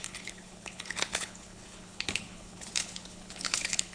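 Light, irregular clicks, taps and crinkling of kitchen items being handled and moved about on a countertop during tidying, over a faint steady low hum.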